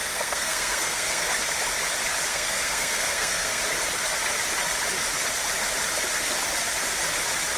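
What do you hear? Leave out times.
Waterfall water rushing and splashing, a steady even noise with no change in it.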